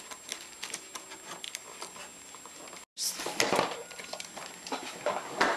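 Gift-wrapping paper being handled and torn off a present: light crinkling ticks, then two louder bursts of rustling and ripping paper. The sound cuts out for a moment about two and a half seconds in.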